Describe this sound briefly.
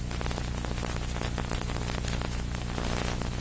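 Dense crackling static over a steady electrical hum, with no crowd or commentary: the tape's audio track has dropped out, leaving only noise.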